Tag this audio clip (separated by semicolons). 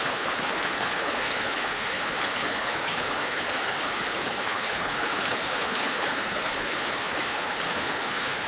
ambiance; ambience; ambient; concrete; drip; dripping; drops; field-recording; Island; pour; rain; raindrops; raining; shower; Tropical; water; weather